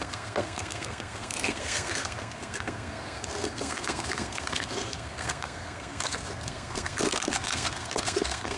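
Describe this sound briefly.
Unboxing a model locomotive: a card presentation box and clear plastic tray and bag are handled, crinkling.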